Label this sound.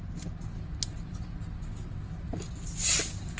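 room tone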